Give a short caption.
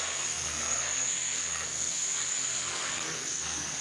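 Align T-Rex 500 electric RC helicopter in flight: a steady high whine from its brushless motor and drive gears, wavering slightly in pitch as the pilot works the controls, over the low hum of the main rotor blades.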